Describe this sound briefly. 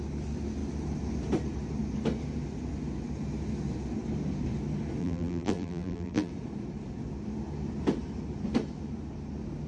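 Bangladesh Railway intercity passenger coaches rolling past: a steady rumble of wheels on the track.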